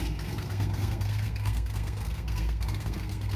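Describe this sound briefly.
A Cadillac sedan's engine idling steadily with a deep, even exhaust note, heard close to the car in a concrete parking garage.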